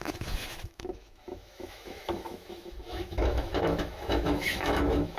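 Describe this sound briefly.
Irregular clicks, taps and knocks of a kitchen mixer tap's fittings being handled and pushed into place, the flexible hoses and washers.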